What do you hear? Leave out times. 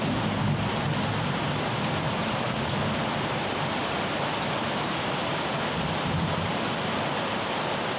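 Heavy rain falling on wet pavement and plants, a steady loud hiss.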